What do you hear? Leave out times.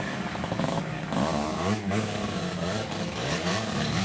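Two-stroke dirt bike engines revving up and down on a trail climb.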